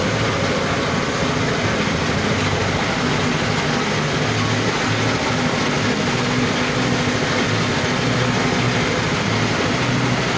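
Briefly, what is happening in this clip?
Small single-cylinder petrol engine running steadily, driving a belt-driven dry coffee husking machine, with a continuous mechanical noise from the huller.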